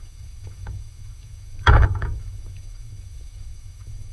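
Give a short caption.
An AR-style rifle being handled and readied at a shooting table.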